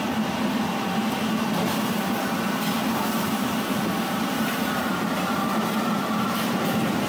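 Steady mechanical hum and drone of kitchen machinery, with a few faint ticks now and then.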